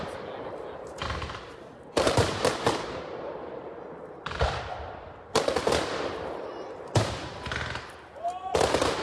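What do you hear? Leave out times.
Aerial firework shells bursting overhead in clusters of sharp bangs, several in quick succession, each fading out in an echoing tail.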